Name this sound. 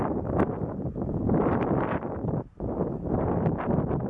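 wind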